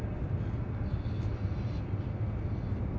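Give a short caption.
Steady low rumble of a high-speed train running at speed, heard from inside the passenger cabin.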